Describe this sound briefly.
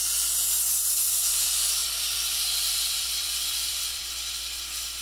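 Light metal clicks of a bottle opener working at a crown cap.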